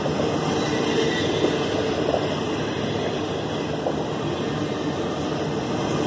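Double-stack intermodal container train rolling past: steady rumble of the well cars' wheels on the rails.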